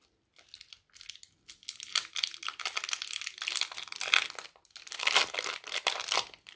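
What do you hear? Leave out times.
Slime with foam beads being squished and kneaded by hand.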